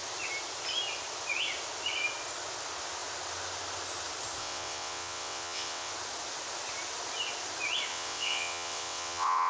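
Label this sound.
woodpecker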